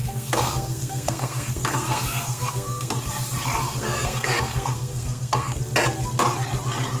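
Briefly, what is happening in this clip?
Butter sizzling and bubbling as it melts in a hot aluminium wok, with a metal spatula scraping and knocking against the pan many times. A steady low hum runs underneath.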